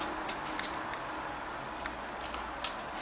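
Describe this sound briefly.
Small metal parts of a knife-sharpening guide being handled and fitted by hand: a metal rod, clamps and a screw give sparse light clicks and scrapes.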